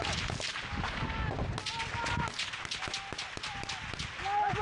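Gunfire in a firefight: an irregular string of many gunshots, some close and loud, with men's voices calling out near the end.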